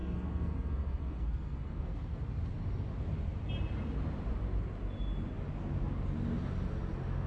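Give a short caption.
City street traffic: cars passing steadily on the road alongside the sidewalk, a continuous low rumble of engines and tyres.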